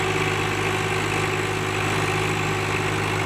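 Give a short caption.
Swaraj 744XT tractor's diesel engine running at a steady pitch while hauling a loaded trolley through deep mud.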